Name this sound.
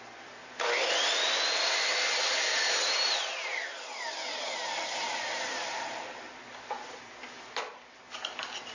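miter saw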